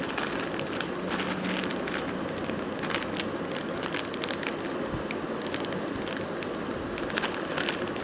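Packaging crinkling and rustling as it is handled: irregular light crackles over a steady hiss.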